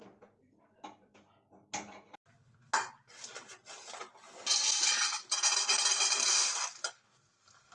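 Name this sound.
pouring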